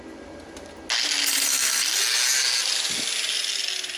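Angle grinder with a DeWalt abrasive disc grinding the edge of a welded 14-gauge steel cube: a loud grinding hiss starts suddenly about a second in and is strongest for nearly two seconds. It then eases off while a falling whine is heard.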